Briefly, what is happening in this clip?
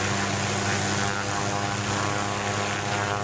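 MD 500-series light helicopter running on the ground with its turbine engine and rotor turning: a steady mechanical hum and whine.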